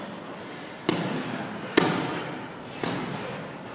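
Boxing gloves landing punches during sparring: three sharp smacks about a second apart, the middle one the loudest, each echoing in the hall.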